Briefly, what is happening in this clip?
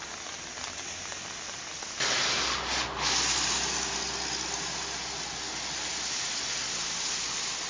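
Steady rushing noise of rain and running floodwater.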